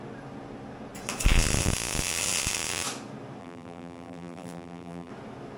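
Electric welding arc on steel: one short bead, crackling and hissing for about a second and a half, over a steady low hum.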